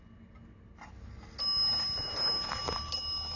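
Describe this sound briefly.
Dutch Zaanse wall clock striking on its bell as its hands are turned forward. A single strike.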